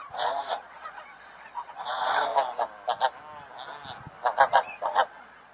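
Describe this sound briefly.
Snow geese calling: bursts of many overlapping honks.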